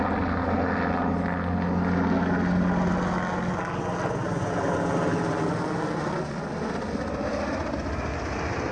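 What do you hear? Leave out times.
Sikorsky UH-60 Black Hawk twin-turbine helicopter flying overhead: a loud, steady rotor beat and engine noise whose tone sweeps down and back up as it moves across the sky.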